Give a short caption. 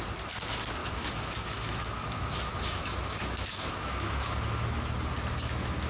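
Foil snack packets crinkling and rustling as hands dig into them for chips, with scattered crunches of potato chips being bitten and chewed, over a low steady hum.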